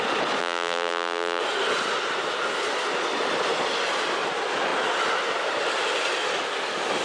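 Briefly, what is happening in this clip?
Freight train of double-deck car-transporter wagons rolling past: a steady, loud rumble and rattle of the wagons with wheels clicking over the rails.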